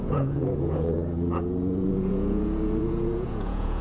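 KTM Duke 200's single-cylinder engine pulling in gear, its pitch rising slowly for about three seconds, then dropping as the throttle is eased near the end.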